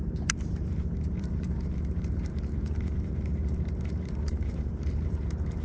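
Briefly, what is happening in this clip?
A steady low motor hum running throughout.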